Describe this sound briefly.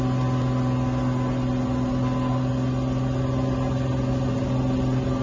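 Piper Turbo Arrow IV's turbocharged six-cylinder Continental engine and propeller running loud and steady, heard from inside the cockpit on the runway.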